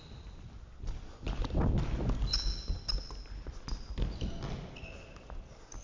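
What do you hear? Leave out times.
Sneakers squeaking on a sports-hall floor several times, short high squeals, amid thuds and loud rustling from the chest-mounted camera wearer's own running, all with the ring of a large hall.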